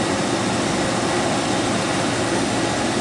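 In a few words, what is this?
machining center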